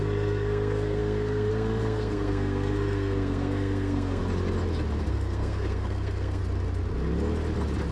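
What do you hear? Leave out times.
Rally car engine heard from inside the car, pulling hard. Its pitch climbs and drops again and again with throttle and gear changes.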